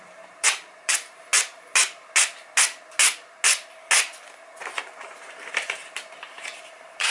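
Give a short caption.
A Masamoto santoku slicing through a sheet of printed paper in a sharpness test: one long drawn cut first.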